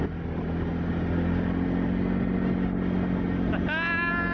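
Quad-bike (ATV) engine running at a steady speed while towing a rider on a snow tube. About four seconds in, a person lets out a long whoop that rises sharply and then holds.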